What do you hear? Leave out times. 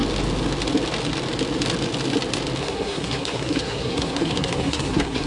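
Heavy rain pattering on a moving car's roof and windshield, heard from inside the cabin, over a steady hiss of tyres on the flooded road and a low engine hum.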